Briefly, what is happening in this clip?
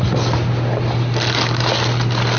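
Clear plastic packaging bag crinkling in irregular crackles as a wrapped part is handled and lifted out of a cardboard box.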